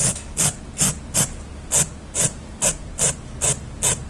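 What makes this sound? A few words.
marker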